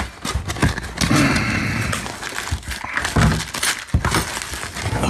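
A cardboard retail box being opened by hand: the flaps are pulled open with crinkling, rustling packaging and scattered light knocks and clicks.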